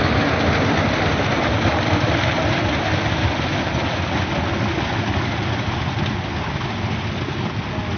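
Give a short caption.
Water rushing along a concrete irrigation channel, a steady rushing noise that slowly grows quieter.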